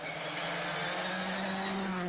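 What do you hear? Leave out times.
Rally cars passing at speed in a run of separate passes, each engine at high revs with its pitch stepping down and back up through gear changes, with some tyre noise.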